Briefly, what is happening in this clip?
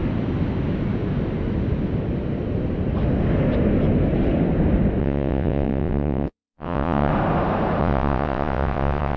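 Ocean surf: waves breaking and washing in, swelling and ebbing, with wind buffeting the microphone. The sound cuts out to silence for a moment late on.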